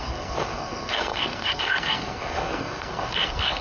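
Footsteps of someone walking on a dirt path covered in fallen leaves: a few faint, irregular steps.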